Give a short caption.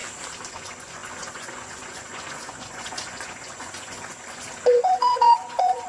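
Chicken and vegetable stew simmering in a pan, a steady bubbling hiss.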